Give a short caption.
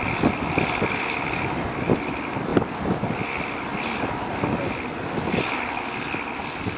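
Track Marshall crawler tractor's diesel engine running under load as it pulls a reversible plough through the soil, with a high whine over it that comes and goes.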